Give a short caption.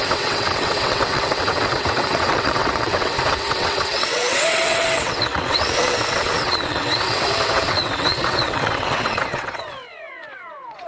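RC airplane's electric motor and propeller, recorded from a camera on board, running on the ground as it taxis.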